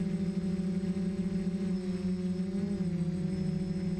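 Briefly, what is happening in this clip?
Quadcopter's electric motors and propellers running steadily at climbing power, heard close up from the onboard camera.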